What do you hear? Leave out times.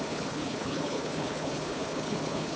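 Small electric box fan running steadily.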